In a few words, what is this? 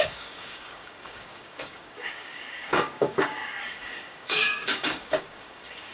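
beer can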